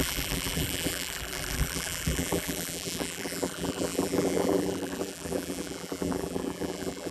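Small toy quadcopter's electric motors and propellers whining as it lifts off and flies away, growing fainter as it goes.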